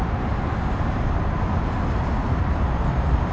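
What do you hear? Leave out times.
Steady low rumble of traffic on the elevated overpasses overhead, with no distinct separate events.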